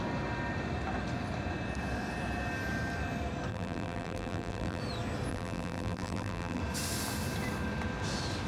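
Steady city traffic rumble with a Belkommunmash trolleybus standing close by with its doors open. About six and a half seconds in there are two short hisses of compressed air from its pneumatic system.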